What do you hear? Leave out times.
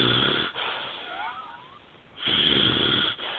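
A sleeping person snoring with their mouth open.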